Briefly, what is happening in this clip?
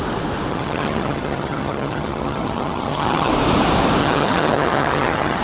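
Ocean surf breaking and washing up the shore, with wind buffeting the microphone.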